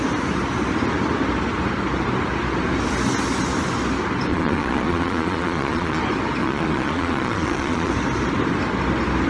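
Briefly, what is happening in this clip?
Steady low rumbling hum and hiss of room or traffic background noise, unbroken throughout.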